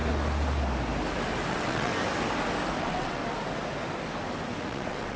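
Street traffic noise as a Hong Kong double-decker tram passes: a low rumble in the first second fades into a steady wash of traffic noise.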